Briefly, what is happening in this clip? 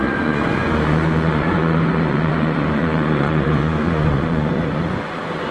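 Kubota tractor's diesel engine running under load as it pulls a disc plough through flooded paddy mud, with muddy water churning and splashing around the discs.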